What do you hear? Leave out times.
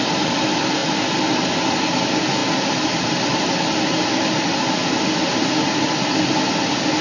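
Light aircraft's engine running steadily, heard from inside the cabin as a constant drone with rushing air noise and no change in pitch.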